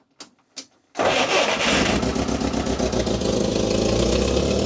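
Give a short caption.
A few light clicks and knocks.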